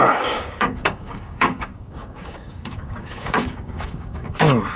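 Plastic headlight retaining clips on a Ford E450 RV being pushed and pried at by hand: about five sharp plastic clicks and knocks, with a little rubbing between them, as a stubborn clip holds fast.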